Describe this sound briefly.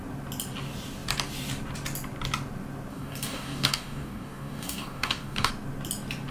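Computer keyboard keystrokes: about a dozen short, irregular key clicks as Blender shortcuts such as Shift and S are pressed, over a faint steady hum.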